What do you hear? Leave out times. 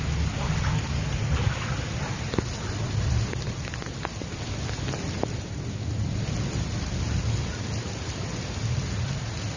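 Heavy rain pouring steadily in a thunderstorm.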